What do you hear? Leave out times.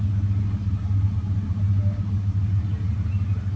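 Vehicle engine idling, heard from inside the cab: a steady low hum.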